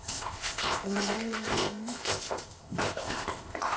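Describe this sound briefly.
Small metal parts and hand tools clicking, tapping and clinking on a metal workbench while parts are fitted to a moped frame, at times sparse and at times in quick clusters.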